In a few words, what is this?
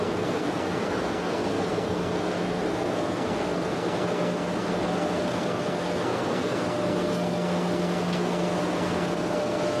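locomotive horn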